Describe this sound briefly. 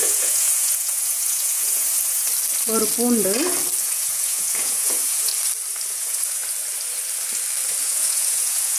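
Chopped onions, garlic and turmeric frying in hot oil in a metal kadai, with a steady sizzle.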